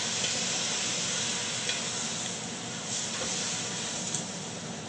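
Chicken feet sizzling in a pot as they are stirred with a wooden spatula: a steady hiss with a few light knocks and scrapes of the spatula against the pot.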